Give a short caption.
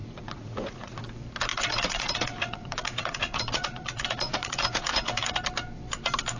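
Typing on a 1986 IBM Model M buckling-spring keyboard.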